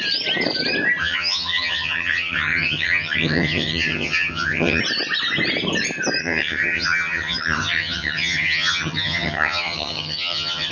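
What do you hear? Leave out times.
White-rumped shamas (murai batu) singing in a dense, unbroken stream of rapid overlapping trills, whistles and chatter.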